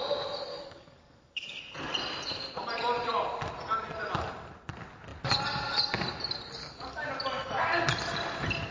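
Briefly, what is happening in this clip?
Live court sound of a basketball game in a sports hall: a basketball bouncing on the hardwood and players' voices calling out across the court.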